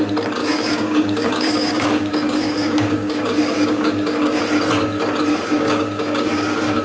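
Metal shaper running, its ram stroking back and forth as it cuts a hot-rolled mild steel bar: a steady mechanical hum with clicking in a regular rhythm.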